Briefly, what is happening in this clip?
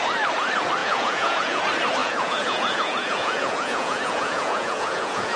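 Emergency vehicle siren in a fast yelp.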